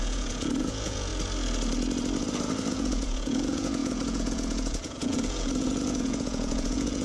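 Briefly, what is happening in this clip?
Enduro motorcycle engine running as the bike is ridden, its pitch rising and falling with the throttle, with several brief dips where the revs drop.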